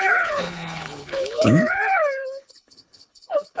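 A high, wavering whimpering cry, like a small dog's, in a puppet character's voice; it is the cry of someone shut in behind a door he cannot open. It rises and falls over about two and a half seconds, then stops.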